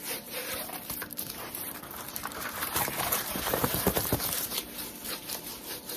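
Rustling and crinkling of a rolled diamond painting canvas being handled: unrolled, pressed flat on a table and rolled up again, with the handling loudest about three to four seconds in.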